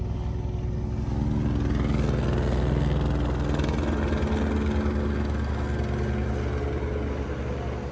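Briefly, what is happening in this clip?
Helicopter overhead.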